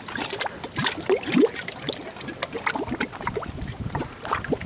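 Mud pots bubbling: irregular plops and gurgles as carbon dioxide gas bursts up through thick mud, the loudest about one and a half seconds in.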